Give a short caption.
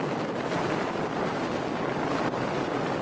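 Steady wind rushing over the microphone of a camera moving along the track, with no engine note standing out.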